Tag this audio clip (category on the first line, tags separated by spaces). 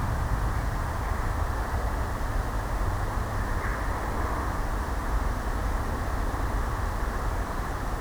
Soundscapes > Nature
phenological-recording meadow nature natural-soundscape field-recording raspberry-pi alice-holt-forest soundscape